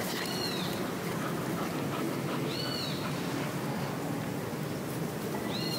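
Bernese mountain dog puppy whining in three short high-pitched cries, each rising then falling, about three seconds apart, during rough play with a littermate. Two sharp knocks come right at the start.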